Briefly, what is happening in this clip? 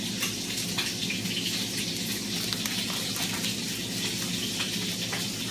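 Plastic snack bag crinkling in small hands, with scattered light ticks of goldfish crackers being picked off a tile floor and dropped in, over a steady low hum.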